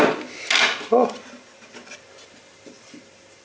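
A smartphone knocked twice on a hard tabletop and scraped along it as it is handled and picked up, followed by a brief low pitched sound.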